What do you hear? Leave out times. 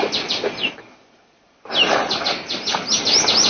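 Small birds chirping in quick runs of short rising notes, in three stretches broken by abrupt gaps.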